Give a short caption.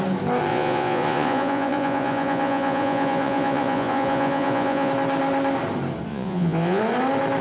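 Demolition-derby cars' six-cylinder engines revving up and down.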